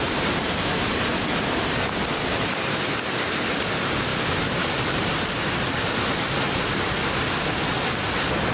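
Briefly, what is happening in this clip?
Large waterfall thundering into a gorge: a loud, steady rush of falling water.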